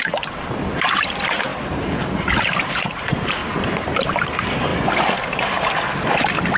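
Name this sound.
mud sloshing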